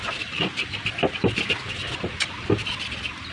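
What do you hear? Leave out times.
Turned wooden bangle-stand parts knocking and clicking against each other and a wooden tabletop as they are handled and fitted together, about seven irregular knocks.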